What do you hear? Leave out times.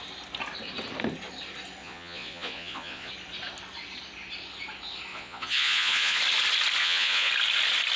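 Pieces of climbing perch (papuyu) frying in hot oil in a pan.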